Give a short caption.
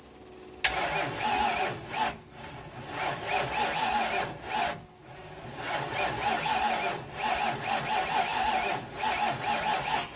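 Engine of a modified pulling tractor being cranked by its starter in several long bursts with short pauses between them, turning over slowly on a weak battery without catching.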